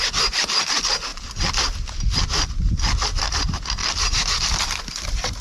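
Hand saw cutting dry dead wood for firewood, in quick even back-and-forth strokes of about four or five a second, with short pauses between runs.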